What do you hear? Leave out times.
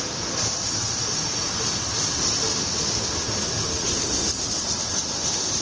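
BNSF manifest freight train's cars rolling past close by, a loud steady rumble and rattle of wheels on rail.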